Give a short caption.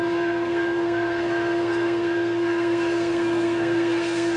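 Diesel freight locomotive's horn held in one long steady chord, growing gradually louder as the train approaches.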